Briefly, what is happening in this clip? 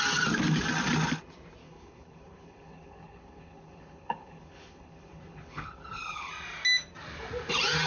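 Mini portable folding washing machine's small motor running its wash cycle in long runs, breaking off briefly and starting again several times.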